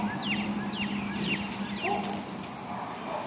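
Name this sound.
bird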